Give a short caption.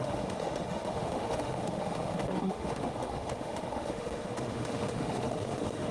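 Skateboard wheels rolling over rough pavement and ledges: a continuous gritty rumble with many small clicks and knocks from the board.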